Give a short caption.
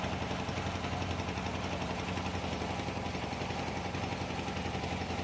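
A wooden river boat's engine running steadily, with a rapid, even knocking beat that does not let up.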